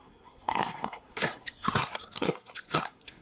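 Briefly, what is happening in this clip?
Hard clear ice being bitten and crunched between the teeth: a rapid run of sharp cracks and crunches, coming in spells with short pauses.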